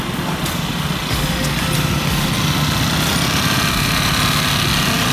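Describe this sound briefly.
Street traffic of motor scooters.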